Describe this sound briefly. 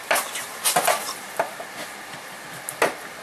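Needle-nose pliers clicking, scraping and knocking against the hard plastic backplate frame of a Stihl backpack blower while prying a strap out of its clip. Irregular sharp clicks, a few louder knocks among them.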